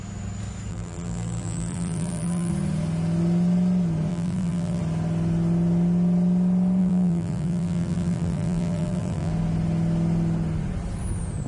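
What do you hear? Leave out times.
Ford 6.0 Powerstroke V8 turbo diesel accelerating, heard from inside the cab, with the whistle of its KC 10-blade turbo climbing to a very high, piercing pitch, holding.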